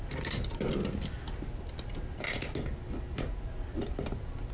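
Irregular clicks and knocks of BelGAS P300 gas regulator parts being handled and fitted together: the regulator body set against the housing extension and union ring, with a handful of sharper knocks among lighter handling sounds.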